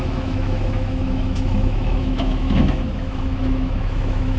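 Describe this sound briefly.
JCB backhoe loader's diesel engine running steadily at a construction site.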